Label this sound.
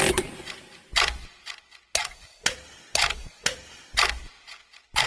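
clockwork gears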